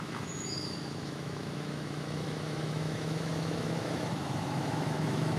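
A motor vehicle's engine running with a steady hum, growing louder toward the end as it draws nearer.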